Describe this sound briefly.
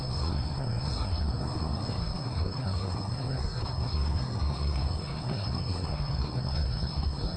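Steady high-pitched insect trilling at one constant pitch, over a low rumble.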